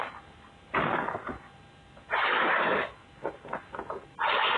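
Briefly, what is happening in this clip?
Freshly sharpened knife blade slicing through a sheet of paper: four short, quiet rustling cuts with small ticks of paper handling between. The edge goes through the paper smoothly after ten strokes on the sharpener.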